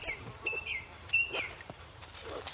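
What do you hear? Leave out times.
A skunk chirping and twittering.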